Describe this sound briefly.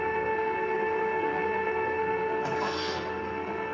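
TOS SN71C engine lathe running under power, its gear-driven headstock giving a steady whine made of several pitches.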